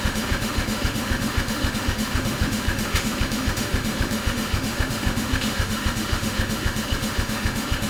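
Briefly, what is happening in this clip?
Steady, pulsing mechanical drone of a running machine.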